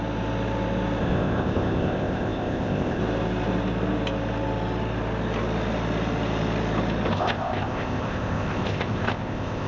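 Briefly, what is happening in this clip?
Kubota mini excavator's diesel engine running steadily under digging load, with a scatter of sharp knocks and cracks from the bucket working the soil.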